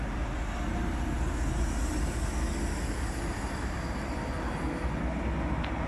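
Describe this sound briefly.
Two coupled Vossloh G1206 diesel-hydraulic locomotives passing at low speed: a steady diesel engine rumble that swells as they draw level and fades as they pull away, with wheel-on-rail noise near the loudest point.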